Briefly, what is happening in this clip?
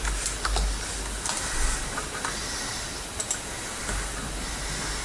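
Computer keyboard being typed on: scattered, irregular key clicks, with a low hum in the background.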